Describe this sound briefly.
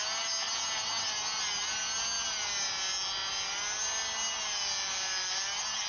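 Handheld electric grinder with a small abrasive cut-off wheel cutting through the steel inner race of a CV joint, a high whine whose pitch wavers up and down as the disc bites and frees in the cut.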